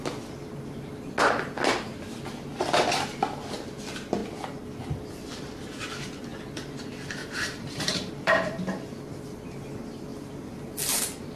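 Handling of a Double 8 film spool and its case: a scattering of sharp clicks and light knocks as the case is opened and the spool taken out, then a short rustle near the end as the film leader is pulled off the spool.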